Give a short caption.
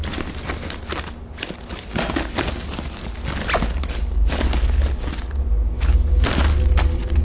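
Rustling, irregular clicks and knocks of a bag's contents being rummaged through and handled.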